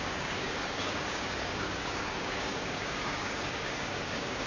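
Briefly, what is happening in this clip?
Steady hiss and patter of aquarium water bubbling from an air stone.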